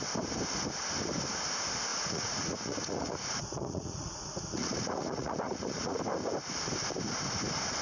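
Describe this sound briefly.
Strong gusty wind buffeting the microphone, over the steady wash of surf breaking on the beach.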